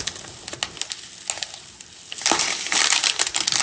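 Small clear plastic bags of resin diamond-painting drills crinkling as they are handled, in scattered crackles. It is sparse and quiet through the middle and busier again from about two and a half seconds in.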